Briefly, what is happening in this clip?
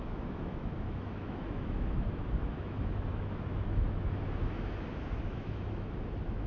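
Heavy ocean surf breaking, a continuous rush of whitewater, with a low rumble of wind on the microphone.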